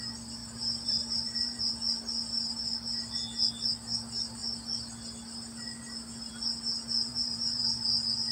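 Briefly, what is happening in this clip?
Crickets chirping steadily in a fast, pulsing trill, faint over a low steady hum.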